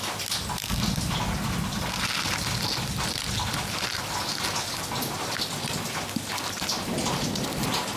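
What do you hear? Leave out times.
High-current electric arc burning on a graphite pencil lead clamped between jumper-lead clamps, crackling and sizzling irregularly with several louder bursts as the lead burns away and breaks down in the air.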